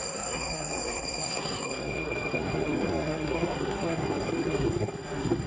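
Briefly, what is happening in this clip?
A Prague Metro 81-71M train pulls into an underground station and brakes to a stop. Its motor whine falls slowly in pitch over the rumble of the wheels.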